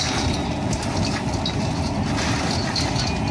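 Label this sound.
crawfish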